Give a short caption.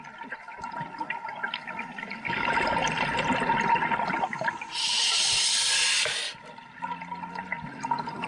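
Scuba diver breathing through a regulator underwater.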